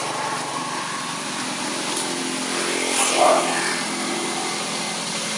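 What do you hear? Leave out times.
A motor vehicle's engine running steadily.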